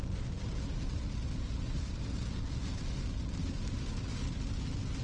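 Heavy rain falling on a moving car's windshield and body, heard from inside the cabin over a steady low rumble of the car on the wet road.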